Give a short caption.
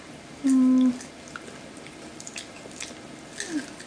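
Slow chewing and biting on a chicken nugget with new dentures: soft squishy mouth sounds and small scattered clicks.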